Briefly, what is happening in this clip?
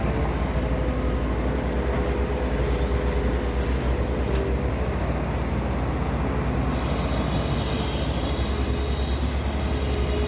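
Shantui ME210 C-1 hydraulic excavator working: its diesel engine runs with a steady low drone and a whine that steps up and down in pitch.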